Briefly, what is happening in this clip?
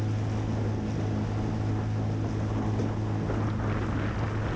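Small metal motorboat under way, its motor running with a steady, unchanging drone. Water rushes along the hull and wind buffets the microphone throughout.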